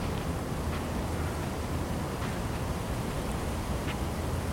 Cedars Tennis Resort, Longboat Key, Florida, USA - Cedars Tennis Resort
Recording of tennis on the terre battue.
26 March, ~13:00